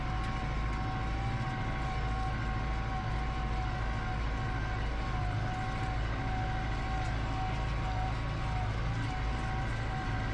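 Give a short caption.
New Holland TD85 tractor's turbocharged diesel engine running steadily under load, heard from inside the cab while it pulls a disc harrow through ploughed ground. A steady turbo whistle sits over the low engine drone.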